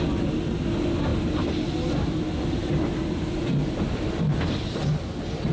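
Victorian Railways D3 class steam locomotive 639 rolling slowly past with its wagons, steam hissing from the cylinders. From a bit past halfway, low thuds come roughly every two-thirds of a second as the train moves.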